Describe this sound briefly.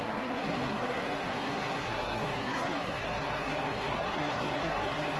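A vehicle running.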